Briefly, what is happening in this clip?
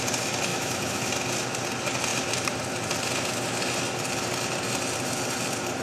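Stick welding arc from a 6010 electrode on steel, run as a straight drag bead without a whip: a steady, harsh crackle and sizzle with a steady hum underneath.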